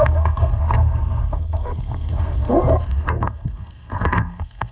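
Underwater sound picked up by a camera on a speargun during an ascent: a steady low rumble of water moving past the housing, with scattered clicks and a few short gliding, gurgling tones. The sound dips quieter for a moment about four seconds in.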